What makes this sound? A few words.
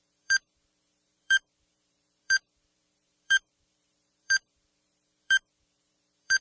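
timer beep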